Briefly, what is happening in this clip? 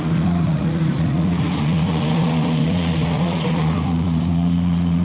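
Autocross touring cars' engines running hard at high revs as the cars power-slide through a dirt bend, with a steady engine note and the hiss of tyres throwing loose dirt.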